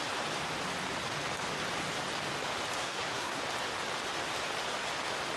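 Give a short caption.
Light rain falling steadily: an even hiss with many individual drops ticking sharply through it.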